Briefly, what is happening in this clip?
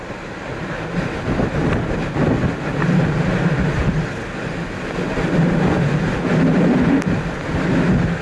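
Hurricane-force wind roaring in repeated gusts, surging and easing.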